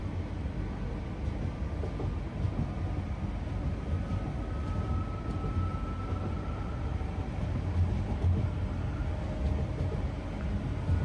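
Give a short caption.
Class 323 electric multiple unit heard from inside the passenger saloon while running: a steady rumble of wheels on rail under the whine of its thyristor traction equipment. The whine climbs slowly in pitch as the train gathers speed.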